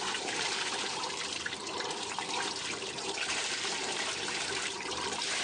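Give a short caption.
Sailboat's inboard engine running just after being started with the key, its wet exhaust gushing cooling water in a loud, steady rushing splash.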